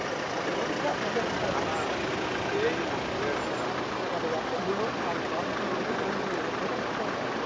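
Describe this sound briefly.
Farm tractor engines running steadily, with many people talking over them.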